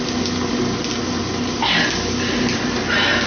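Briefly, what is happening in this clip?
Kitchen tap running into a sink with a steady hiss.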